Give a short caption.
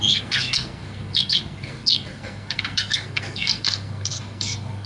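Budgerigar warbling: a fast, unbroken string of short chirps, clicks and squeaks.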